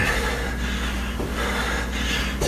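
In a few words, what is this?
breathing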